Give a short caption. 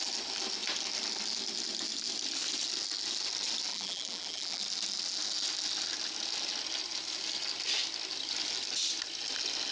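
A few sharp clicks of model freight cars and couplers being handled.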